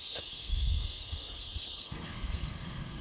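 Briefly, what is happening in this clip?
Insects chirring in a high, pulsing chorus.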